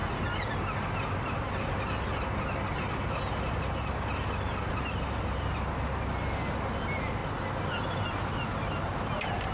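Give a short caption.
Many short bird calls, scattered and overlapping, over a steady low rumble.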